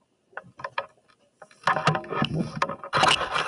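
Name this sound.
handling noise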